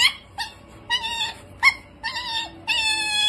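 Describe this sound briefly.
A dog giving a series of high-pitched howling whines, about seven calls, the first and last held longest.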